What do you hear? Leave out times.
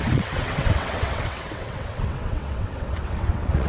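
Small waves breaking and washing up over sand in a steady, swelling hiss.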